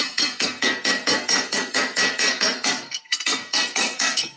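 Brass hammer tapping rapidly on a steel socket, about six light strikes a second with a faint metallic ring, to drive a power valve bearing into a heated aluminium motorcycle engine case. The taps pause briefly about three seconds in, then resume.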